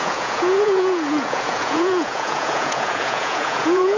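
A woman humming 'mmm' with relish while eating dragon fruit: three short hums that rise and fall in pitch, over the steady rush of a rocky stream.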